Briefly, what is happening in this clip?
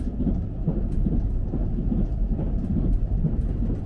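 Cabin noise inside a limited express train running at about 105 km/h: a steady low rumble with occasional sharp clicks.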